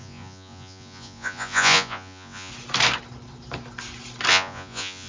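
A few short, soft taps or clicks, spaced about a second apart, over a faint steady hum.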